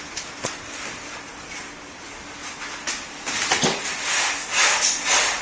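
Soft rustling of fabric and fur with a few light knocks, from a kitten moving about on a bedspread right against the camera; the rustling is thickest in the second half.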